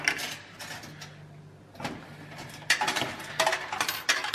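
Vending machine coin mechanism: a few clicks at the slot over the machine's steady low hum, then from about two seconds in a quick run of metallic clicks and clinks as coins drop through into the return cup.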